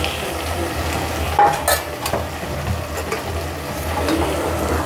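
Spatula moving raw rice around in a steel pot over faint sizzling, with one sharp metal clank about a second in and a few lighter clicks.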